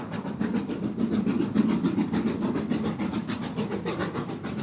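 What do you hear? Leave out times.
Steam locomotive working a train.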